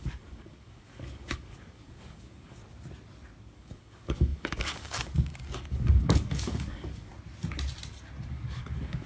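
Chihuahua tugging and shaking a plush toy: fabric rustling, scuffling and thumps, with scattered clicks, busiest and loudest from about four to seven seconds in.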